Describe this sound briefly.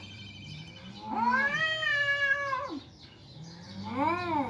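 Domestic cats caterwauling in a face-off.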